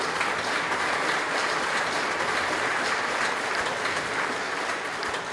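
A gathering of standing guests applauding, many hands clapping together, the applause beginning to die down near the end.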